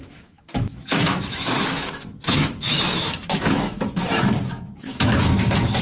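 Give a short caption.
Sheet-metal knocks, clanks and scraping as the blower assembly of a Carrier 90+ gas furnace is worked loose and slid out of its compartment.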